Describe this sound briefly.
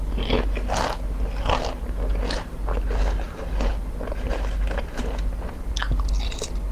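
Crisp potato chips being chewed close to the microphone: a dense string of irregular, sharp crunches.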